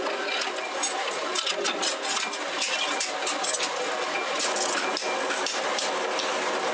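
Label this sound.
hammer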